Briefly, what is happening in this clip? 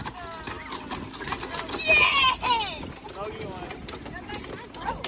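Children's and adults' voices chattering and calling out over outdoor background noise.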